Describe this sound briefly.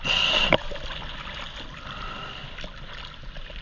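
A spearfisher's heavy breathing at the water surface.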